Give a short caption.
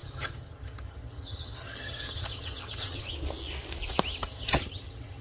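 Footsteps on dry leaf litter and twigs on a woodland floor.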